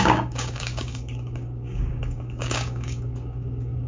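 Clear plastic packaging crinkling and rustling as fingers work at opening it, in scattered small crackles with two louder scrunches: one just after the start and one near the three-second mark.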